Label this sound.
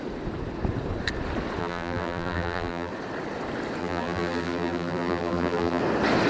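ocean surf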